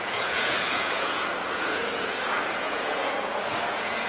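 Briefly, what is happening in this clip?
Several radio-controlled model cars driving laps in a large sports hall: a steady running sound with short, high motor whines rising and falling as the throttle changes, and a few brief knocks.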